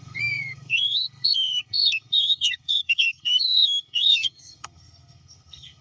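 Oriental magpie-robin (kacer) singing a loud run of whistled notes that glide up and down, lasting about four seconds. A single sharp click follows, then a few faint, soft calls.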